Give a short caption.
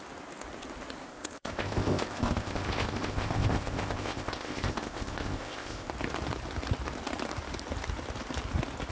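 Steady rain falling through trees, with a few single drops ticking.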